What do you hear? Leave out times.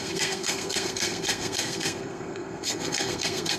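Pineapple being grated on a flat metal hand grater.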